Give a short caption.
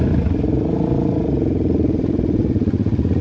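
Sport quad's engine revving up and down over and over as it is ridden, pitch rising and falling with the throttle as the rider pulls wheelies.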